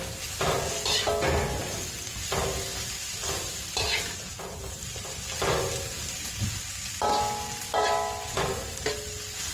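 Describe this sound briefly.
Cabbage and carrot sizzling in a wok as a metal spatula stir-fries them, with repeated scrapes and clanks of the spatula against the pan.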